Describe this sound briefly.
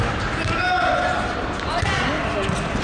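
Volleyball rally in a large indoor hall: scattered thumps of the ball being struck and bouncing, over players' chatter and calls.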